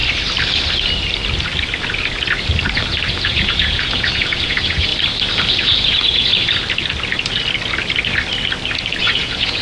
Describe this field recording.
two hydrophones placed on a tiny ice